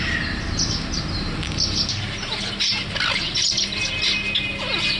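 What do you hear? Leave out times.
Aviary of small caged birds, finches among them, chirping constantly in many short, high, overlapping chirps, with a steady low hum underneath.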